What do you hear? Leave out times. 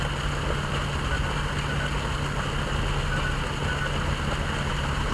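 Water gushing steadily out of the open top of a white PVC riser and splashing onto muddy ground as a main line is flushed, with a steady low rumble.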